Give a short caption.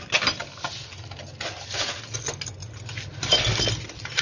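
Shattered CRT television glass and plastic housing being broken apart, a run of sharp cracks, crunches and clinking shards.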